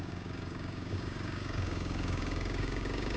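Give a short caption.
Motorcycle engine running as the bike rides up a dirt road.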